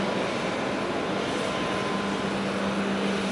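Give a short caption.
Jet airliner engines running across the airfield: a steady broad noise with a faint high whine.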